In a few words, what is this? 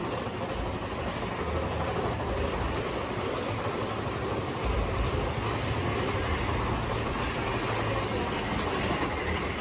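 roller coaster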